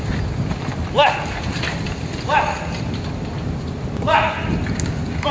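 Hoofbeats of a single pony pulling a carriage over soft footing, under four short, high voice calls spaced a second or more apart.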